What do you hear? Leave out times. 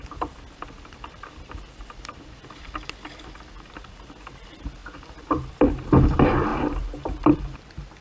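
Scattered knocks, clicks and rustling of handling aboard a plastic kayak.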